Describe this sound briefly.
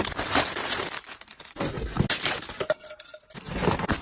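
Plastic packaging and bubble wrap crinkling, rustling and tearing as parcels are unpacked by hand, with a few abrupt short breaks.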